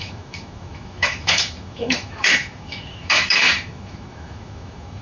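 Garden chairs being handled, with about half a dozen short clacks and knocks between about one and four seconds in.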